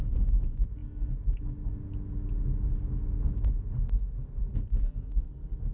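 Car driving, heard from inside the cabin: a continuous low rumble of engine and road noise, with a few light clicks.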